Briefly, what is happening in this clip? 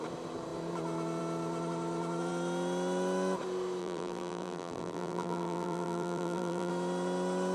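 Yamaha YZF-R6's inline-four engine through an Akrapovic megaphone slip-on exhaust, pulling hard with pitch climbing steadily and dropping sharply at each upshift, several times over.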